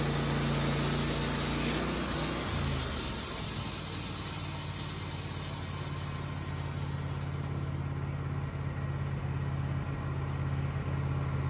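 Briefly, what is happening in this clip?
Wood-Mizer LT15 band sawmill's engine running under load as the band blade saws through a cherry log, with a steady hiss of cutting and sawdust.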